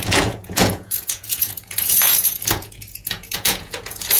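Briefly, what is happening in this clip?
Keys jangling on a keyring and clicking in the front door's lock as the door is locked.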